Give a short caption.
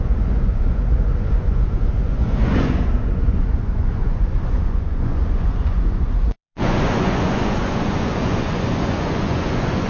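Off-road vehicle on the move: a steady low rumble of engine and tyres with wind buffeting the microphone.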